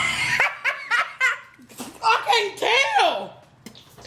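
People laughing in short, repeated bursts, with a loud laugh near the start and another round about two to three seconds in.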